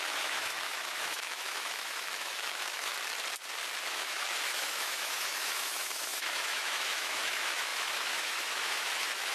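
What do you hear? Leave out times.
Heavy rain falling steadily in a continuous, even hiss.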